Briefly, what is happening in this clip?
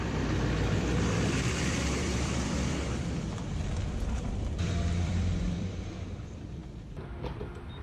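GMC pickup truck driving up on a gravel lane.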